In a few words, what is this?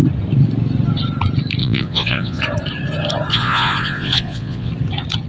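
cat eating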